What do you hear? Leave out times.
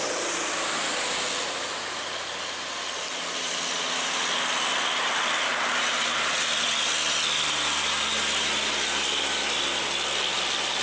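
Heavy trucks and other traffic passing on a highway.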